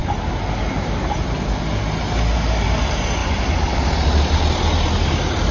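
City street traffic: a motor vehicle's low engine rumble that grows louder about halfway through as it comes close.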